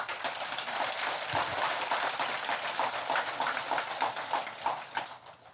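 Audience applauding, a dense patter of many hands clapping that fades out near the end.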